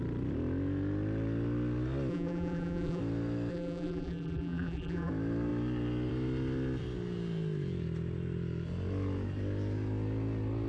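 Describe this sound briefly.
Small 110cc engine being ridden, revving up and dropping back over and over.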